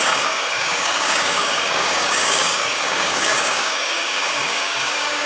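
Electric hand mixer running steadily, its beaters whisking eggs and sugar in a glass bowl, beating them until the sugar dissolves and the eggs turn frothy.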